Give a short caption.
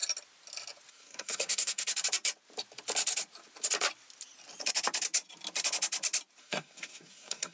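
Bandsaw running and cutting through wood with a steady hum and rasp.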